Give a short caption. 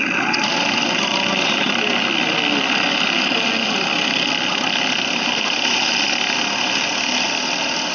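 Several racing kart engines buzzing steadily in the distance as the karts lap the circuit, their overlapping engine notes forming a layered high drone.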